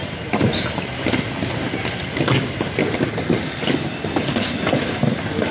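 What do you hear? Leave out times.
Inline skates striding on concrete paving: wheels rolling and clacking irregularly as the skaters push off.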